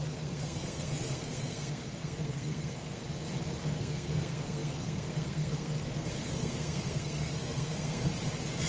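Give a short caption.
Industrial microwave tunnel dryer running: a steady low mechanical hum with a hiss of air from its fans.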